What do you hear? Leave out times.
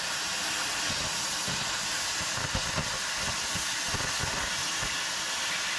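Metal being cut through to remove a wheel's lug nut whose stud spins freely and won't let the nut come off.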